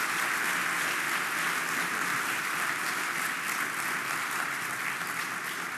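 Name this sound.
applause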